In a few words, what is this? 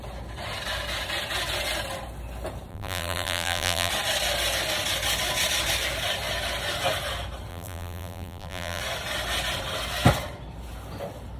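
rustling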